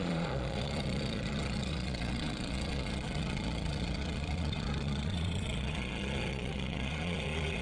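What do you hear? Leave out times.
Portable fire pump's engine revved up under load.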